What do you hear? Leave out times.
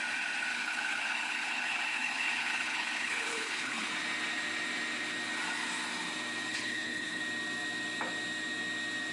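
Bandsaw running while its blade finishes a resaw cut through a board held in a sled.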